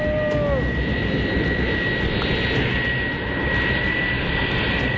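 Jet airliner on a low landing approach: steady jet engine noise with a high, steady whine running through it.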